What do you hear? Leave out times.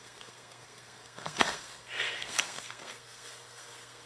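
Thumps and rustling as a cat pounces on the couch.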